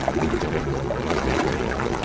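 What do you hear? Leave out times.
Water splashing and lapping at the side of an aluminum fishing boat on choppy lake water, over a steady low rumble.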